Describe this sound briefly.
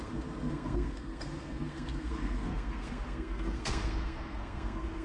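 Electric forklift moving, heard from inside its cab.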